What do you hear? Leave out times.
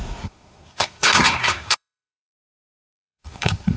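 Airgun shooting: a series of sharp cracks and clicks.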